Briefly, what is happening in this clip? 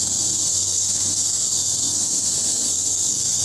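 Cicada chorus.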